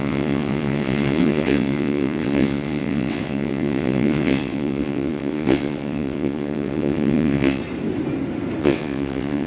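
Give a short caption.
Empty flat container wagons of a freight train rolling past at steady speed: a continuous rumble.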